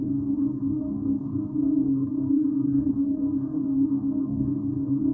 Jūrmala, Latvia, chimneys drone
geophone on the root of metallic chimney
Vidzeme, Latvija, 22 July 2020, ~18:00